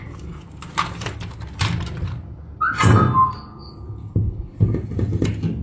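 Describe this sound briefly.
Bench handling noise: a run of knocks and clatters as plastic toy parts and tools are moved about on a work mat.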